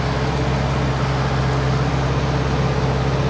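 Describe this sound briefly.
Case IH Farmall 75C tractor's four-cylinder diesel engine running steadily at working revs.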